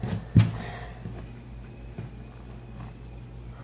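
Glitter slime being pressed and kneaded by hand: a few soft squishes and sticky clicks in the first second, then only a faint steady hum.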